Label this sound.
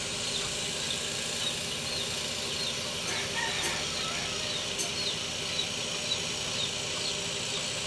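rooster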